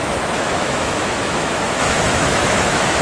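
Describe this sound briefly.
Rushing mountain river tumbling over boulders in whitewater rapids: a steady rush of water.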